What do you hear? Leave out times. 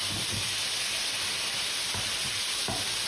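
Thin floured slices of meat sizzling in a hot frying pan as they are seared.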